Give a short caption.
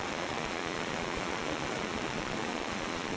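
Mountain stream rushing over rocks and small rapids: a steady, unbroken rush of white water.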